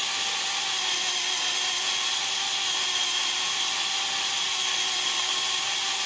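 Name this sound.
electric motor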